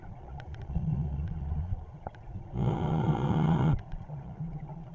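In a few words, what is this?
scuba bubbles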